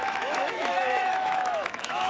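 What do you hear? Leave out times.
Spectators near the microphone chattering, several voices overlapping and the words indistinct.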